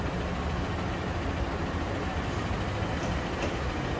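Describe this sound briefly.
Engine of a brand-new Peterbilt front-loader garbage truck running steadily as it pulls up and idles.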